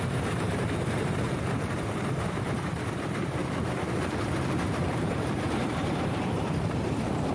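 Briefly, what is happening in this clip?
An aluminium jon boat driven by a mud motor breaks through thin river ice. The engine runs steadily under a constant crunching and grinding of ice against the hull.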